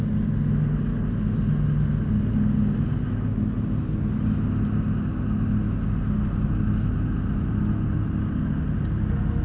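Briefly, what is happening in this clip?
A steady low rumble with a deep droning hum.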